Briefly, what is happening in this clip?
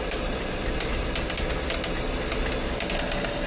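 Scattered sharp clicks and taps at irregular intervals as parts are handled and fitted back into a photocopier's fixing unit, over a steady hum.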